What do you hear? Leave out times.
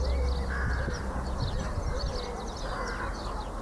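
Birds calling around the railway.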